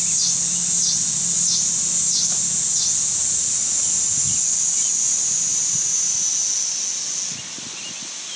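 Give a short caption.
A chorus of insects.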